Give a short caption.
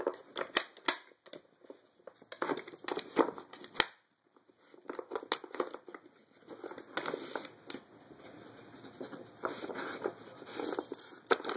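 A dog nosing and pawing at a wooden Dog Fighter treat puzzle: irregular knocks and rattles of the wooden pegs and corks, with paper towel stuffing crinkling and tearing, in bursts with short pauses.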